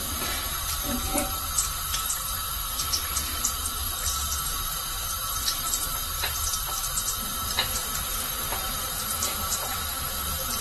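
Breadcrumb-coated chicken drumsticks frying in hot oil: a quiet, steady sizzle with scattered small crackles.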